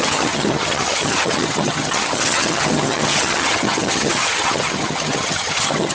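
Water rushing and splashing along the hull of a Hobie Tandem Island sailing kayak moving under sail, with repeated slaps of small waves and wind buffeting the microphone. The rush swells about two to four seconds in.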